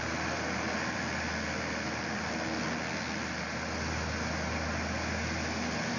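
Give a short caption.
US Navy LCAC (Landing Craft Air Cushion) hovercraft running at full power as it comes up out of the surf onto the beach: its gas turbines, propellers and lift fans make a loud, steady noise with a few steady low hums in it.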